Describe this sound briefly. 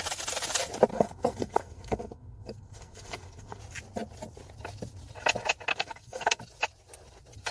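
Sandpaper scrubbing by hand inside the bore of a car's rear wheel carrier, cleaning it out for a new ball joint.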